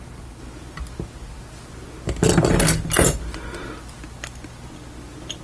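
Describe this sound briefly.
Small metal lock parts clinking and clicking as a Ruko Garant Plus lock cylinder is taken apart: scattered light ticks.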